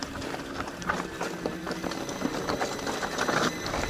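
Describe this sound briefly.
Mountain bike ridden over rough trail: tyre noise and many small clicks and rattles.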